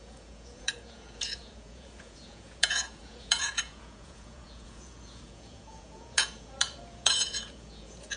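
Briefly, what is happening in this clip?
A metal fork clinking and scraping against a china plate while mixing grated raw chicken with chopped green peppers and seasonings.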